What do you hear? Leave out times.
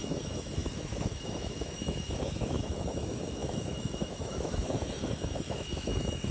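Airport apron noise from a moving vehicle: a steady low rumble with buffeting, and a thin steady high-pitched whine throughout.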